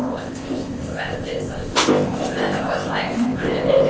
cologne, aachenerstrasse, cafe schmitz - soup and cheese cake
dinner time at metzgerei schmitz, goulash soup and cheese cake
2 March, 18:00